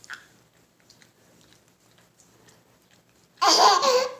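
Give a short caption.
Seven-month-old baby laughing and squealing in short bursts, set off by an adult's hiccups.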